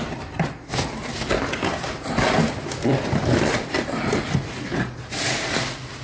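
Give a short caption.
Packing tape being ripped and peeled off a cardboard box in irregular rasping tears, with cardboard and plastic wrap crinkling as the box is opened.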